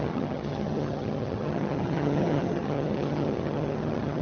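Steady rush of water like ocean surf, swelling a little in the middle.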